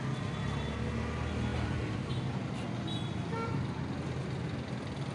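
Street traffic noise: a steady engine rumble with a few brief horn toots.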